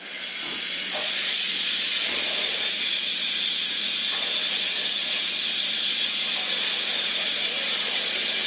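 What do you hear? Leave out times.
Corded rotary tool running at a steady high speed through a flexible shaft, spinning a mixing attachment in a jug of liquid to whip guar gum into water.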